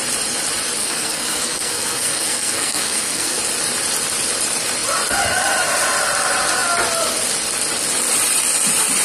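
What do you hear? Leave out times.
A pan of rice sizzles and bubbles steadily on the stove.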